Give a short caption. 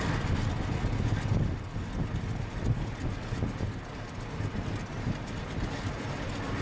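The Pratt & Whitney R-2800 eighteen-cylinder radial engine of an F4U-4 Corsair running at low power while the plane taxis: a loud, uneven, rumbling engine note with the propeller turning.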